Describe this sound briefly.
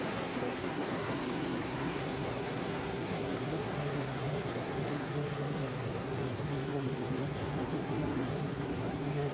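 Steady, even rushing of running water in an indoor swimming pool hall, with a faint low hum beneath it.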